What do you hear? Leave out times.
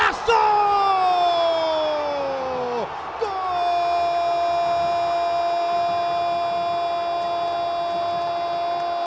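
Football commentator's drawn-out goal cry, 'Gooool!', over a cheering stadium crowd. A falling shout opens it.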